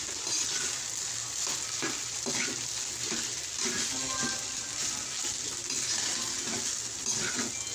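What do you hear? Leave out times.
Food sizzling in a steel wok while a spatula stirs and scrapes it, with repeated clicks and knocks against the pan.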